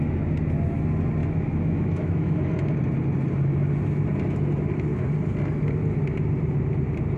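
Tour bus engine running at a steady low hum, heard from inside the cabin while the bus drives along.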